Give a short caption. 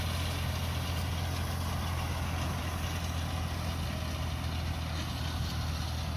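Al-Ghazi tractor's diesel engine running steadily under load as it drives a reaper binder cutting standing wheat.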